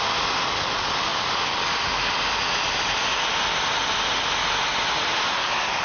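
Cordless reciprocating saw running flat out and cutting through a whitetail buck's velvet-covered drop tine. A steady high motor whine sits over the loud noise of the blade. Near the end the whine falls away as the saw winds down.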